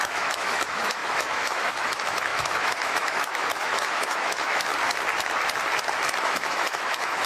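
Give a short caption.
A large hall audience applauding steadily, a long ovation of many hands clapping together.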